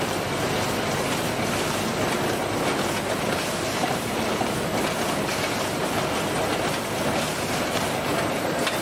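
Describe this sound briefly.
SUN-520C automatic vertical sugar packing machine running, a steady continuous mechanical rattle and whir from its feeder and packing mechanism.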